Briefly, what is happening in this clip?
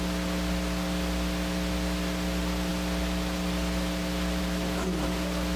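Steady electrical mains hum: a low buzz with several fainter overtones above it, unchanging.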